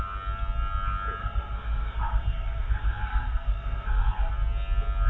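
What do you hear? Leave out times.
Electric dog clippers running with a steady hum as they shear a Spanish water dog's curly coat.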